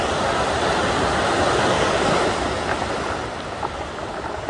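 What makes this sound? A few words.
floodwater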